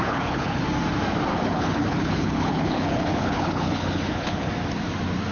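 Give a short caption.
Steady hum of road traffic: an even, continuous rumble and hiss.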